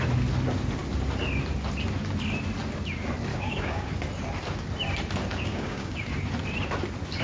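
A small bird chirping over and over, short downward-sliding notes roughly once a second, over a faint outdoor background. A low rumble dies away in the first second.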